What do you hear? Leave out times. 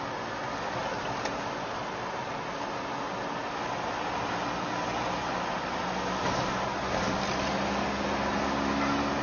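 Vehicle engine and road noise heard from inside the cab while driving along a highway, the engine's pitch shifting several times as speed changes.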